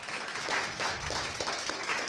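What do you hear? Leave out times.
Audience applauding: many hands clapping in a dense, uneven patter that starts right after the talk's closing thanks.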